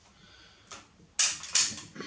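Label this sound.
air rifle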